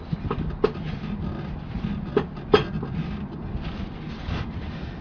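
Scattered sharp metallic clicks and clunks from hands-on work on a truck's transmission and torque converter, over a steady low hum.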